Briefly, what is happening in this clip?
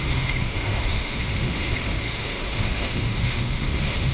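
Steady outdoor ambience: wind rumbling on the microphone over a faint trickle of water at the bank.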